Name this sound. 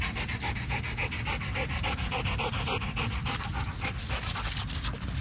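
dog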